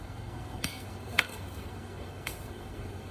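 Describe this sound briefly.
Several short, sharp knocks and clicks at uneven intervals as a wooden practice spear is swung and handled in two-handed strikes, over a steady low hum of distant traffic.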